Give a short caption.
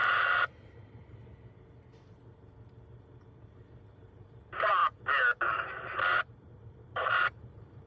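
Two-way radio transmissions.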